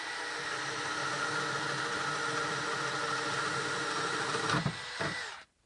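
DeWalt 12V cordless drill in low gear (speed one), driving a one-inch spade bit through a wooden board under steady load with a continuous motor whine. About four and a half seconds in, the sound changes as the bit finishes the hole, and the motor stops just before the end.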